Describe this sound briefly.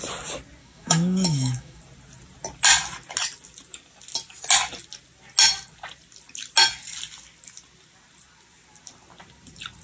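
A person eating chicken and rice close to the microphone.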